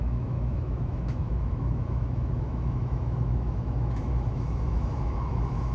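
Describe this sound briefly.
Steady low rumble and hum inside the cabin of a Taiwan High Speed Rail 700T train car.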